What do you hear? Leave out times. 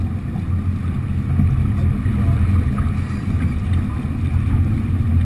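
Steady low rush of wind and water around a sailing yacht under way, with a few faint clicks and knocks from the boat.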